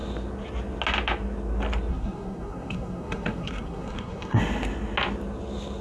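A series of small, sharp clicks and taps as an earphone plug and its small parts are handled, then a duller knock as the plug is set down on a cutting mat, over a faint steady hum.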